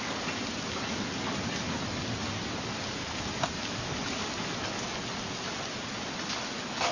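Steady hiss of rain and wind in a thunderstorm, with a few sharp taps, one about three and a half seconds in and one near the end.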